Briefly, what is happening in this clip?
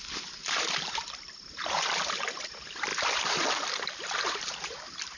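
Irregular sloshing and swishing steps of a person moving on foot through shallow water and brush, with a few sharp clicks.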